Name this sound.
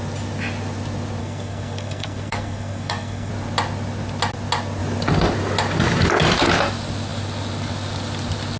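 cooking spray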